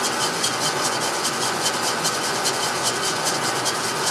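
Atlas horizontal milling machine running, its solid carbide end mill taking a light cut in an aluminum block: a steady rasping hiss with a fast, even ticking over it. The machine is cutting without struggling.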